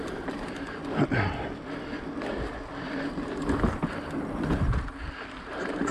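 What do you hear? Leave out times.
Mountain bike riding along a dirt singletrack: knobby tyres rolling over packed dirt and dry fallen leaves, with several dull knocks as the bike hits bumps in the trail.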